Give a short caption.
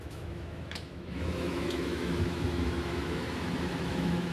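R211 subway car doors: the last note of the door-closing chime.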